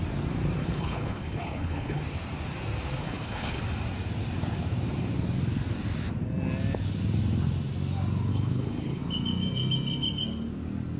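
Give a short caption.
Busy eatery ambience: many people talking at once in an indistinct murmur.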